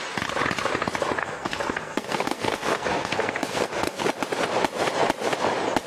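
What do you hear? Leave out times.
Legend Fireworks 'Big Daddy' 48-shot consumer fireworks cake firing in rapid succession: launches and bursts with dense crackling, almost without pause.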